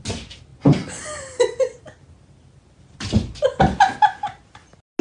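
A person laughing in two bouts of short chuckles and snickers. Right at the end, after a brief gap, a loud held voice-like call begins, its pitch falling slightly.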